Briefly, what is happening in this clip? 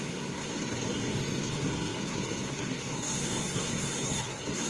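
Tap water running steadily into a plastic dish-soap bottle and a stainless steel pot in the sink, the soapy water foaming up.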